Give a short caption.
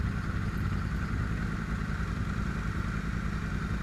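ATV engine running steadily at low speed.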